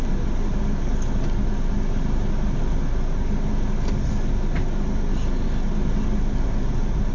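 Car engine and road rumble heard from inside the cabin while the car drives slowly: a steady low drone with no distinct events.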